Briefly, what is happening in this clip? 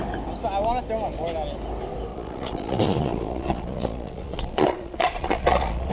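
Skateboard wheels rolling on concrete, with sharp clacks and knocks of the board hitting the ground.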